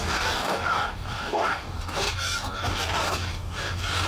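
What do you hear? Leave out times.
A person breathing hard while crawling, with scraping and rubbing against a gritty floor and clutter.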